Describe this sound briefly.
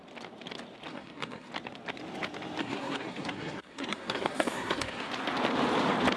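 Quick, overlapping footfalls of a group of runners on an asphalt road.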